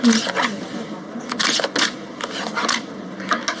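Playing cards being drawn from a dealing shoe and laid on a baccarat table: a series of short, crisp card slides and snaps, most of them from about one and a half seconds in.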